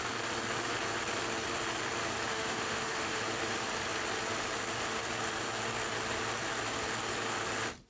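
Qooca battery-powered portable blender running steadily, its motor and blade whirring through a smoothie with an even hum, not unpleasantly loud. It cuts off abruptly right at the end as the button is released.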